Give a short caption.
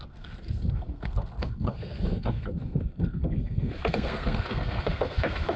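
A gillnet being hauled by hand over a boat's gunwale: wet net rustling and clicking, with water splashing and wind buffeting the microphone.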